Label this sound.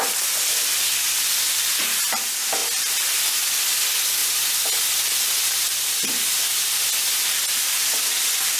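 frying meat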